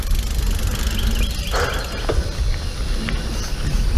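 Mountain bike rolling fast along a dirt singletrack: tyres on dirt and the frame rattling over a low rumble, with scattered clicks and a louder knock about four seconds in as the bike hits a bump.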